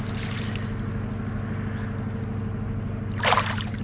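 Steady low drone of a motor ship's engine machinery running across the water, with a short splash of water near the end.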